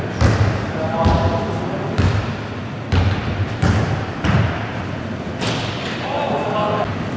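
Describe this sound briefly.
Basketball bouncing on a wooden gym floor, repeated sharp thuds during dribbling and play, echoing in a large hall, with short high squeaks of sneakers on the court.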